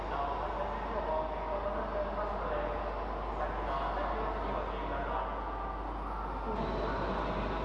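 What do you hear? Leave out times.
A Shinkansen train pulling out of the platform and running past, a loud steady rush of wheel and running noise.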